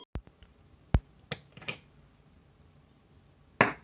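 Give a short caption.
Small number blocks of a Christmas countdown figurine being handled and set in place: scattered light clicks and knocks, some in quick pairs, as the blocks are turned and set down.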